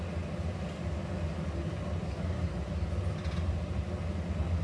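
Steady low rumble with a faint hum above it, even in level throughout.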